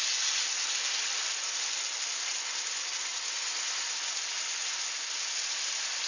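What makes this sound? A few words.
frying pan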